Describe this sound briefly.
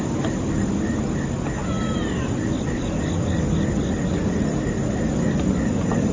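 Steady high-pitched hiss of an outdoor insect chorus.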